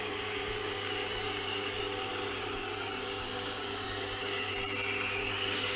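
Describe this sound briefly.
Tormek sharpening machine running with a steady motor hum, and an even hiss of a knife edge being worked on the turning wheel.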